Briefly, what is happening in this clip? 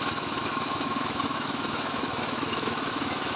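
Engine of a homemade circular-saw mill running steadily.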